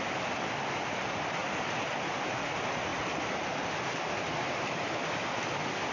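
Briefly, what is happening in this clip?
Steady rushing of a muddy, rain-swollen rocky stream, its water churning white over boulders.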